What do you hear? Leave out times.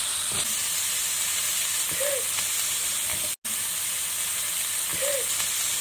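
Diced vegetables sizzling as they fry in oil in a nonstick wok, stirred with a wooden spatula, with a few faint scrapes of the spatula.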